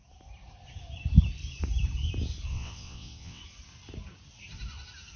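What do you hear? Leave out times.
Low thumps and rumble from a cast net being gathered and handled on a bamboo raft.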